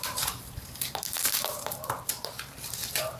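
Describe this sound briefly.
Slime being squeezed and pulled apart in the hand, giving sticky, wet crackling and clicking pops.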